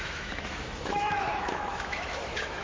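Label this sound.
tennis rally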